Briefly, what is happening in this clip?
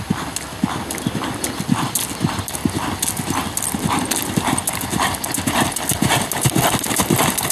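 Hoofbeats of a Quarter Horse gelding under saddle moving around a sand arena, an even rhythm of soft strikes.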